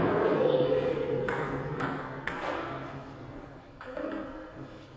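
Table tennis ball being hit back and forth in a rally: sharp clicks off the bats and the table, several about half a second apart and a quick cluster about four seconds in, over a steady background murmur.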